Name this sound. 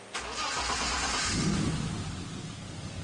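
car engine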